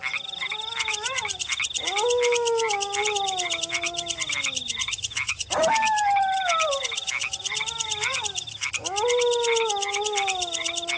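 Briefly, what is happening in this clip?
Wolf howls.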